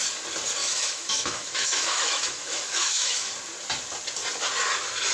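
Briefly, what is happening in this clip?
A spoon stirring and scraping around a stainless steel pot of food frying in oil.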